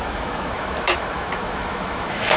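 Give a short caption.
Handling sounds.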